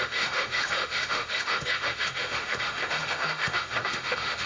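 Sharpening stone rubbed back and forth over a welded steel clutch fork, an even scraping in quick, regular strokes as it smooths the filed weld to a finer finish.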